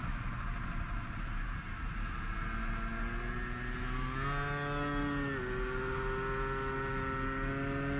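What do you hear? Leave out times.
Tomos 50cc two-stroke racing moped engine heard onboard at speed over a rush of wind.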